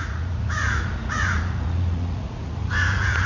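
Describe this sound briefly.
Crows cawing over and over in runs of calls, the mobbing alarm they raise at a great horned owl.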